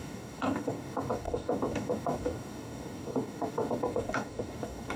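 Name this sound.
egg lathe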